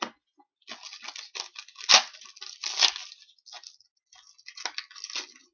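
Hockey trading cards being handled and flipped through by hand, giving irregular crinkly rustling with two sharper snaps about one and a half and two and a half seconds in.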